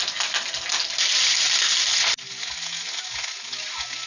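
Oil sizzling in a frying pan as whole tomatoes, dried guajillo chiles, onion and garlic fry, with light clicks as they are turned with tongs. The sizzle grows loud about a second in, then drops suddenly to a quieter fry a little past halfway.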